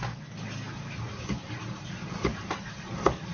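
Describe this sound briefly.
Knife chopping on a plastic cutting board: quick, irregular taps as chilies and shallots are sliced.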